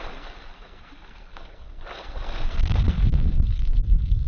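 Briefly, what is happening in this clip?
Lake water splashing as a person wading waist-deep scoops it over himself, in two short bursts.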